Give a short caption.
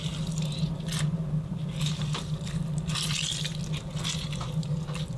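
Rabbit pieces being squished and turned by hand in a wet tomato-paste and onion marinade, in a few short squelching bursts with a click or two, over a steady low hum.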